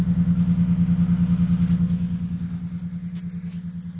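2002 Chrysler Concorde V6 idling with a fast, even pulsing beat. The idle runs a bit high and inconsistent, which the owner puts down to a major vacuum leak from his earlier disassembly. It gets somewhat quieter about two and a half seconds in.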